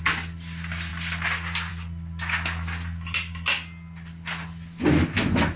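Electric typewriter motor humming steadily while the typed sheet is pulled out of the platen, with paper rustling and several sharp clicks. The hum stops about four and a half seconds in, followed by a stretch of low handling thumps and rustle.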